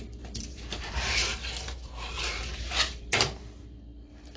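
Small homemade fingerboard rolling and clacking on a bathroom sink: the wheels rattling over the surface, with a few sharp clacks of the board hitting, two close together about three seconds in.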